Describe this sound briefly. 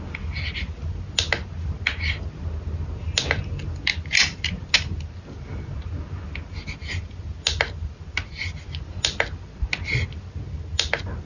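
Handling a plastic tape measure with a built-in LCD writing tablet.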